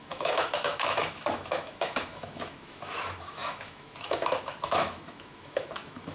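Hard plastic clicks, taps and knocks from handling a Braun shaver cleaning and charging station, with a sharp knock at the start and another about four and a half seconds in.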